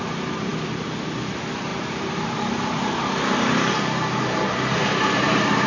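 A motor vehicle engine running steadily, with a low hum that grows louder around the middle, as if the vehicle is drawing nearer.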